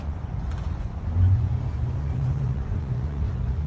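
Low, steady rumble of motor traffic, with an engine hum that comes in about a second in and holds.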